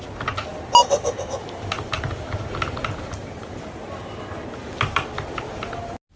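A cloth rubbing over a thin clear plastic panel, with many light irregular clicks and taps as the flexible sheet shifts. About half a second in comes one sharper knock that rings briefly.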